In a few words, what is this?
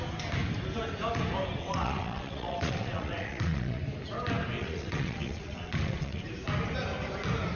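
basketball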